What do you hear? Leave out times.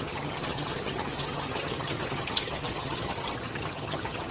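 Chicken roast gravy simmering in a pan: a steady bubbling with scattered small pops.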